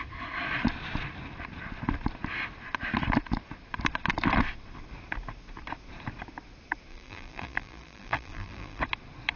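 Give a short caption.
Handling noise from a camera on a hand-held pole.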